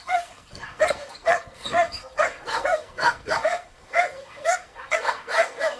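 A dog barking repeatedly, about two to three sharp barks a second.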